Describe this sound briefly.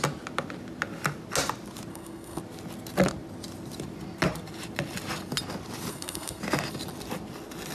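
Irregular metallic clicks and scrapes of a hand tool working at the lid of a tin can, trying to cut it open.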